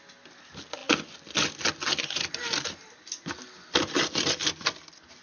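Paper letter tiles being poked and torn through with a finger: a run of short, irregular crunching and tearing sounds, in a cluster about a second in and another about four seconds in.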